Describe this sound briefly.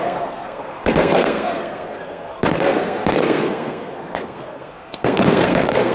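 Aerial fireworks going off in quick succession.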